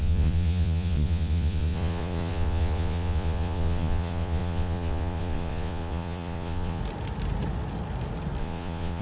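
Road and engine noise heard inside a car driving on wet, slushy snow: a steady low rumble whose tone shifts abruptly about one and a half seconds in.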